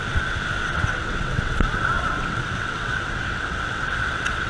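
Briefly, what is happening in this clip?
Speedboat sitting slow by the rocks: a steady low rumble under a steady high-pitched buzz.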